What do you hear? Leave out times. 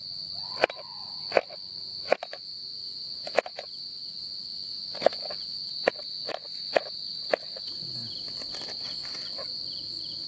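Crickets chirring in a steady high trill throughout.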